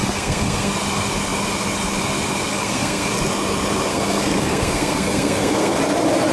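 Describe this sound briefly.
A passing vehicle.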